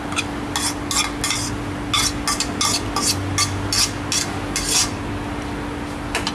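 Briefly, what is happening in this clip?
Spoon clinking and scraping against ceramic bowls and a plate in short, irregular clicks as blood cockle salad is scooped out of a mixing bowl onto a serving plate. A steady low hum runs underneath.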